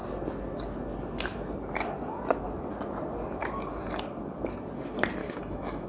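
A person chewing a mouthful of food with the mouth closed, making faint, irregular wet clicks and smacks.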